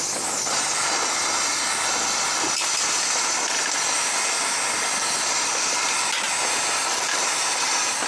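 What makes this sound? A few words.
gas torch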